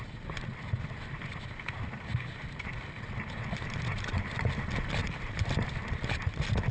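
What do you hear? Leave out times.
Mountain bike clattering over a rough trail: irregular knocks and rattles from the bike and tyres over a low rumble.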